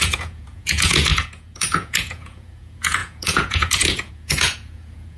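Typing on a computer keyboard: quick runs of key clicks in four or five bursts. The typing stops with a single key press a little after four seconds in, the Enter key that runs the shutdown command.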